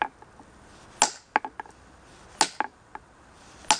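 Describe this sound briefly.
Club hammer striking a steel splitting chisel held against a granite block along a marked line.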